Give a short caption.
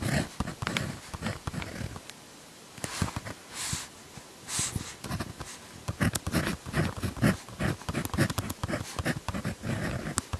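Close-miked ballpoint pen writing on paper in quick short scratchy strokes, as words are handwritten one after another.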